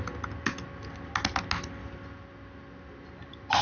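Typing on a computer keyboard: scattered keystrokes, a quick run of several about one and a half seconds in, and a louder cluster of keystrokes near the end.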